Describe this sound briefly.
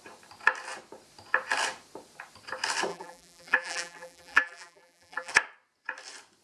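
Chef's knife slicing through raw carrots on a bamboo cutting board.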